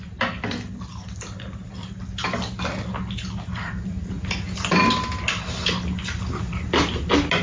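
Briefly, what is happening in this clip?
Spoons and chopsticks clicking and scraping against bowls during a meal, in scattered clinks.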